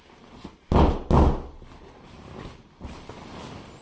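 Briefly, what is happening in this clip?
Vinyl of a punctured, mostly deflated inflatable wolf pool toy being squeezed and wrestled, with several loud thumps.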